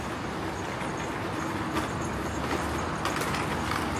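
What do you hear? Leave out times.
Busy city street ambience.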